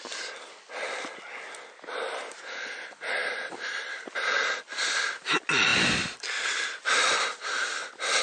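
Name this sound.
breathing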